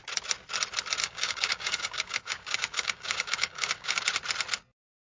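Typewriter-like key clicks typing fast, about six or seven a second, cutting off suddenly about four and a half seconds in.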